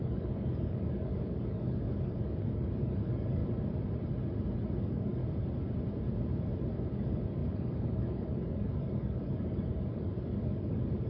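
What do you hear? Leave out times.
Steady, low cabin noise inside an Embraer E190 airliner in flight: airflow over the fuselage and its GE CF34 turbofan engines, heard from a window seat by the wing.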